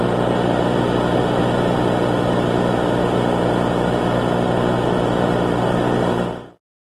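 Steady droning hum with a layer of hiss, unchanging until it fades out near the end into dead silence.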